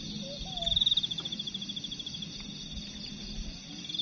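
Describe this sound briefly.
Night insects calling.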